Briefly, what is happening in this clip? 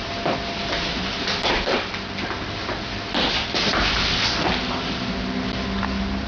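Irregular thumps and knocks of a girl's sneakers, hands and knees on a wooden parquet floor as she does gymnastics moves such as the splits and a backbend bridge.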